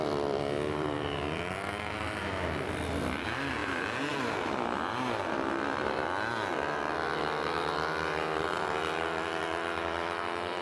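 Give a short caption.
Small moped engines racing, their pitch rising and falling as the bikes rev and pass, with several engines running over one another.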